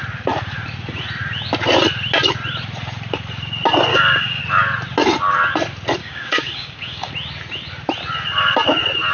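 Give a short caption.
A spoon repeatedly clinks and scrapes against a steel bowl as a thick dish is stirred over a wood fire.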